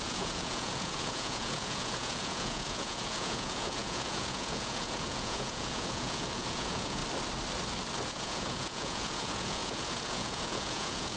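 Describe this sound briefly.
Steady rush of heavy rain on a moving car together with tyre noise on the wet road, heard from inside the cabin, with a low rumble underneath.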